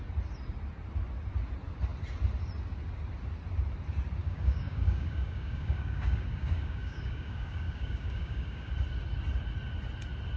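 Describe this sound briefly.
JR East E233-5000 series electric train creeping slowly into the platform to couple up with another set, a continuous low rumble.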